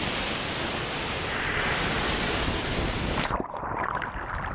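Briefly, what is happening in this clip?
Waterfall pouring into a rock pool at close range, a dense steady rush, with water splashing straight onto the camera. The rush turns muffled several times.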